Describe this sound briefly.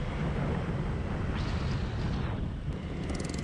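Motor scooter running at speed, with heavy wind rumble on a helmet-mounted microphone.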